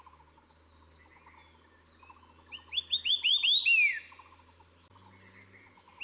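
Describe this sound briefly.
White-eared sibia singing.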